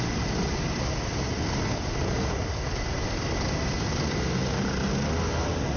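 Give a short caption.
Onboard sound of a Daytona DMAX kart's engine racing among a pack of other karts.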